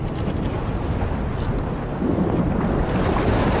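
Waves washing and surging over jetty rocks, with wind on the microphone; the wash grows louder toward the end.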